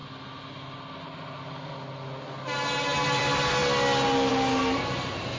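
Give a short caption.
Indian Railways diesel freight locomotive approaching with its engine running.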